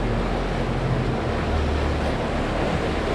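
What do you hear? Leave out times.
Waves washing and wind buffeting the microphone, steady throughout.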